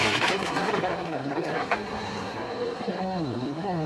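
Bissell vacuum cleaner running as it is pushed back and forth over carpet, with a rushing hiss at the start and a click about two seconds in. Its motor hum wavers in pitch and dips briefly before recovering near the end.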